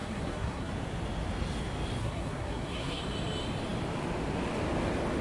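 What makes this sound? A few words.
ocean waves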